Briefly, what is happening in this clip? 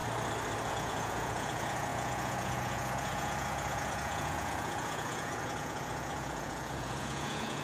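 Freightliner diesel semi-truck engine idling steadily, heard up close, with a steady whine above the engine noise.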